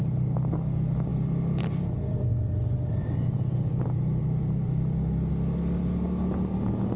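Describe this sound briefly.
Engines running steadily, with the pitch rising a couple of times as they rev up and accelerate away.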